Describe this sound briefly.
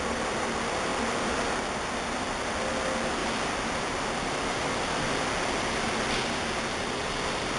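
Steady, loud rushing hiss of a Kuala Lumpur monorail train standing at the platform and pulling out.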